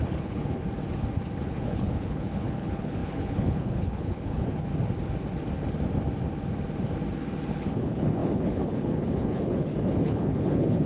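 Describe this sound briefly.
Wind on the microphone and water rushing along the hull of a sailboat under way, over a steady low hum.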